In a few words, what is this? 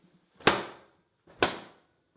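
wiping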